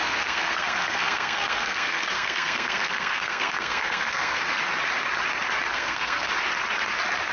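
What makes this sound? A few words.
audience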